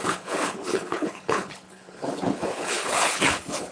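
A cardboard sheet scraping and rubbing against the inside of a fabric seat cover as it is pushed in, with the fabric rustling; the noise comes in uneven strokes and is loudest about three seconds in.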